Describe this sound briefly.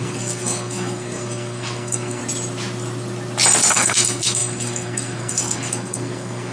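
A large dog and a small dog play-fighting.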